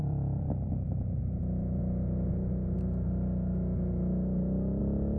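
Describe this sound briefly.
Motorcycle engine running on the road.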